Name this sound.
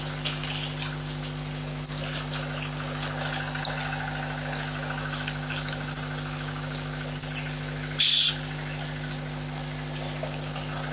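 animal calls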